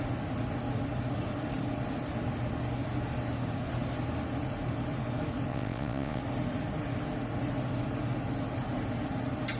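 A steady low machine hum, with a single sharp click near the end.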